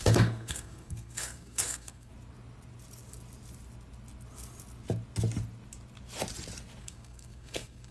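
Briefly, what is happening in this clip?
Small metal jump rings clinking as they are picked from a loose pile and worked onto a chainmaille jelly cube with pliers. Scattered sharp clinks at uneven intervals, with a couple of longer rustling jingles where rings are sifted.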